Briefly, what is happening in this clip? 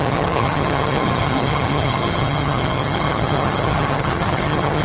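BART Fleet of the Future train pulling into the station along the platform and slowing to a stop, with a steady rumble and a faint motor whine.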